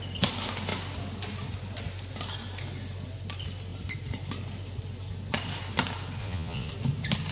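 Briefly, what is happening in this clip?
Badminton rally: sharp racket hits on the shuttlecock at irregular intervals, with the players' footwork on the court, over a faint steady hall hum.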